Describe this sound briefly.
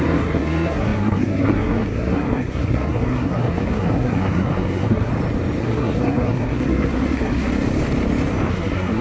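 Suzuki DR650's single-cylinder four-stroke engine running as the motorcycle is ridden.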